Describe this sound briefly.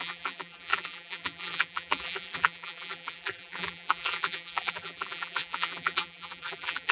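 Plastic side cover of a DeWalt 12-inch cordless chainsaw being worked loose and lifted off by hand: a run of irregular small clicks and ticks of plastic and metal parts.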